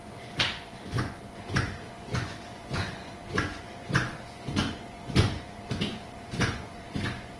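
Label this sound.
footsteps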